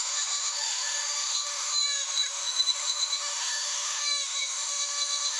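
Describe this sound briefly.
A small handheld electric grinder runs at a steady high whine while its bit grinds engraved lines into a stone slab, with a harsh gritty hiss from the cut.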